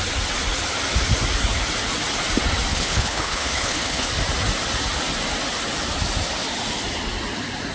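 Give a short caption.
Seeweidbach waterfall's thin stream of water falling down a rock face, a steady rushing hiss; the falls are running at low flow.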